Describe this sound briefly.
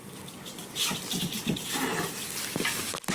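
Irregular scuffling and clicking taps on a tile floor.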